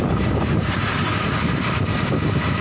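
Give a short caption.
Road and wind noise from an open rickshaw driving through traffic.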